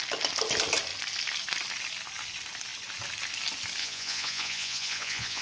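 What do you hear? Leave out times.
Chicken pieces frying in hot oil in a wok, being browned: a steady sizzle with frequent small crackles and pops.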